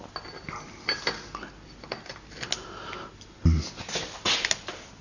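Light metallic clicks and clinks as a T-handle hex key works the crank-arm bolt on an e-bike mid-drive motor. A single dull thump comes about two-thirds of the way in, followed by a quick run of small ticks.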